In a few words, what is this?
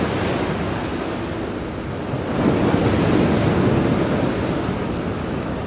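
surf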